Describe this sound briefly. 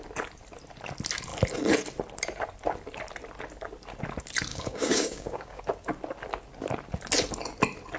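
Close-miked mukbang eating sounds.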